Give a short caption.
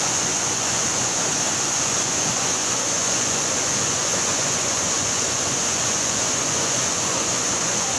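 Waterfall pouring down a rock face into a pool: a steady, even rush of falling water with a constant high hiss over it.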